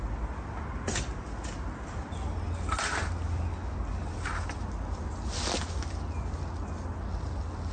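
Spades working in stony garden soil: a few short sharp knocks and scrapes, the loudest about three seconds in, over a low steady rumble.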